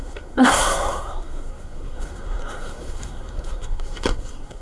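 A woman's long, breathy sigh out, starting about half a second in, followed by low room noise and a faint click near the end.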